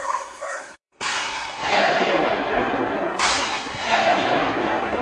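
A hound barks a few times until about a second in. Then come two loud gunshots about two seconds apart, each followed by a long rolling echo.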